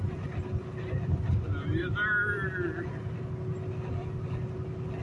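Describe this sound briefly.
Inside a semi-truck cab at highway speed: the diesel engine and road noise keep up a steady low drone with a constant hum. Short stretches of a voice come and go a few times.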